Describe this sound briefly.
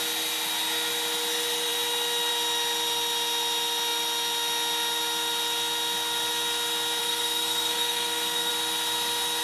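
Bosch PMR 500 trim router cutting the saddle slot in an acoustic guitar's bridge, running together with a shop vacuum drawing off the dust: a loud, steady high whine over a rushing hiss.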